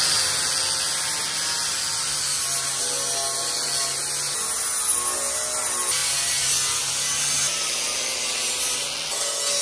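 Handheld grinder with a sanding disc running against a chrome steel bumper: a steady high hiss of abrasive on metal over the motor's low hum. It is scuffing the chrome down to bare metal ahead of primer. The sound cuts off suddenly near the end.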